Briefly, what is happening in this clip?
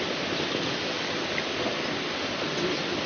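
Outdoor ambience by a lake: a steady hiss of breeze and water.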